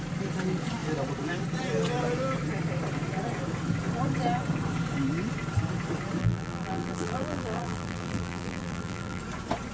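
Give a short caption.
Longtail boat's engine running steadily under way, a continuous low drone, with a few sharp knocks standing out above it.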